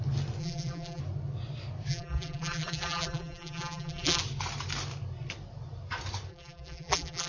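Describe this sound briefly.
Grey plastic sprues of a 1/72 model kit being handled on a cutting mat: scattered light clicks and taps, with a stretch of plastic-bag rustling, over a steady low hum.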